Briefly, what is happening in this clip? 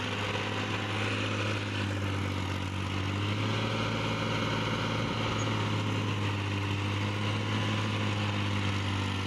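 New Holland TT55 tractor's diesel engine running steadily as the tractor works to pull itself out of deep paddy-field mud.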